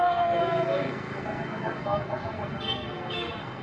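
Street noise with voices: a loud, slightly falling held tone at the start, then two short high-pitched vehicle horn beeps about three seconds in.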